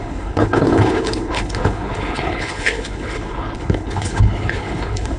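Heavily taped cardboard parcel being cut and handled with a snap-off utility knife: a burst of scraping and cutting strokes about half a second in, then scattered clicks and a duller knock on the wooden desk about four seconds in.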